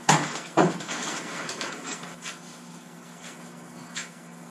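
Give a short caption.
Wooden spars knocking against a wooden boat as they are set down and handled.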